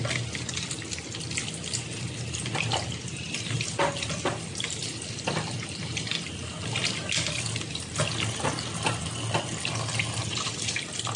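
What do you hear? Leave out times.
Tap water running into a plastic colander of vegetables in a stainless steel sink, with irregular splashes and clicks as hands rub and turn the wet leafy greens.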